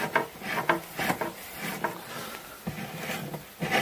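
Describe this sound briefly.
Hand-operated router lift under a wooden router table being adjusted to raise the router and its bit: irregular rubbing, scraping and clicking, with no motor running.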